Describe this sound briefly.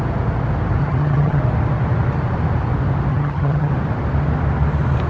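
City traffic, with a heavy vehicle's engine rumbling low and steady.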